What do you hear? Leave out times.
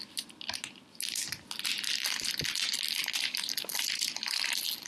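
Small sheet of wrapping paper crinkling and tearing as a tiny gift is unwrapped by hand: a dense run of small crackles.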